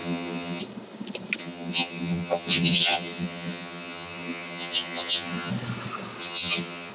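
Computer mouse and keyboard clicking: scattered single clicks and short quick runs of keystrokes, as a command is selected, copied and entered into a terminal.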